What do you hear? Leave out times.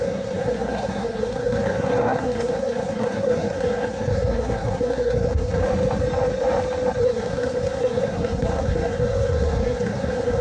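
Spinning-drum chicken plucker running with a steady motor hum.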